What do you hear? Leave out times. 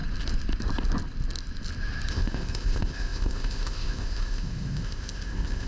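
Wind rushing over the microphone during a downhill ski run, with skis scraping and clattering over chopped, tracked-up snow.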